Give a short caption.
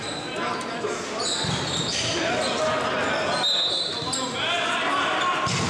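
Volleyball rally in a large, echoing gym: players shouting calls to each other over sharp slaps of the ball being hit.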